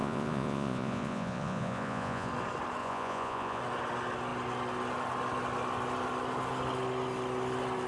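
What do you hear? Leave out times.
Vintage two-stroke snowmobile engines running at cruising speed across the snow, the engine note steady but dipping and shifting pitch a few times as the throttle changes.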